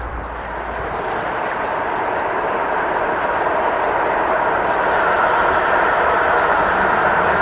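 An approaching train's rumble and rail noise, growing steadily louder from about a second in.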